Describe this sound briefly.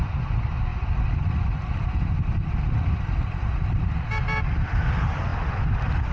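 Wind rushing over an action camera's microphone on a moving bicycle, as motor vehicles pass one after another, each swelling and fading, about four in all.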